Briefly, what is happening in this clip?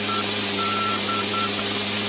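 Steady drone of aircraft engines and rushing air, heard from on board an aircraft in flight, with a constant hum.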